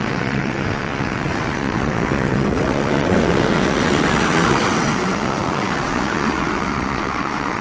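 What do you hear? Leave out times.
Road traffic passing close by: cars and buses going past one after another, each pass rising and fading away.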